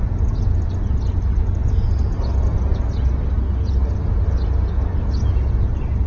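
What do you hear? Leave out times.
Outdoor ambience.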